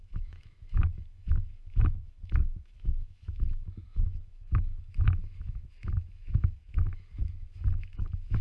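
Footsteps going downhill through dry fallen leaves, about two heavy thuds a second, with the jolt of each step on the camera and the rustle of leaves.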